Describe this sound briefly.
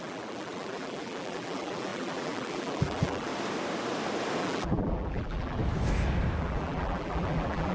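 Whitewater rapids rushing over rocks.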